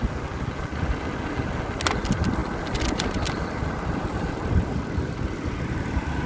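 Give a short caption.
Low rumbling wind and road noise from riding along a street, steady throughout.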